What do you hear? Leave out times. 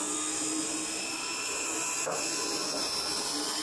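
Z-scale model train running on its track.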